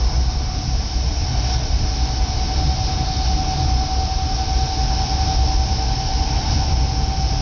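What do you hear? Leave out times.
NS Mat '64 Plan V electric multiple unit running at speed, heard from inside the carriage: a steady rumble of the wheels on the track with a thin whine that rises slowly in pitch as the train gathers speed.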